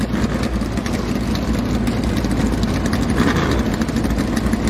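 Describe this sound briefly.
NASCAR Cup Series stock cars' V8 engines running steadily at idle, just fired up on the command to start engines.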